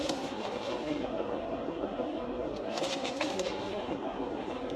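Steady hum of a parked car's cabin with its engine or fan running, holding several fixed tones. Soft rustling comes twice, about halfway through and again near the end.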